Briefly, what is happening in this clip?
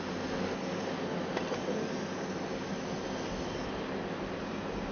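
Diesel engine and hydraulics of an Åkerman excavator running steadily under load as it works an orange-peel grab, with a few faint clanks.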